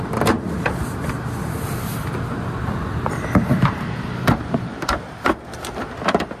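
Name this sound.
furnace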